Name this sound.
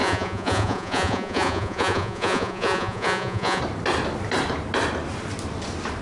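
spray bottle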